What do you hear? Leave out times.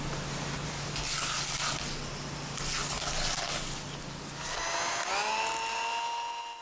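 Electric hand mixer running, its beaters creaming butter and sugar in a glass bowl.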